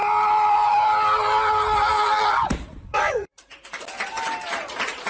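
A vehicle horn sounds one long steady blast of about three seconds and cuts off suddenly. A brief falling cry and voices follow.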